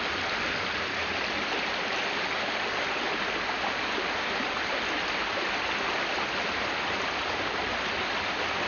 Chem. de la Préhistoire, Sauveterre-la-Lémance, France - La Lémance River
Tech Note : SP-TFB-2 binaural microphones → Sony PCM-M10, listen with headphones.
24 August 2022, 15:24